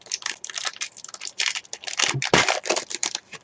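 Foil wrapper of a trading card pack being torn open and crinkled in the hands: a run of quick crackles, with one loud sharp crack about two and a half seconds in.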